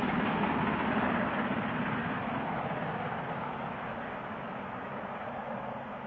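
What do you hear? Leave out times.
Two steam locomotives, an LNER A1 Pacific and a GWR King class, double-heading a heavy train at speed, their exhausts merging into one continuous blast.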